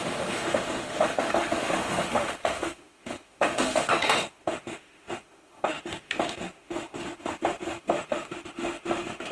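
Hot chicken soup being served from a steel pot into a small bowl: the soup bubbling at first, then light, irregular clinks, taps and scrapes of a ladle against the pot and bowl, broken by short silent gaps.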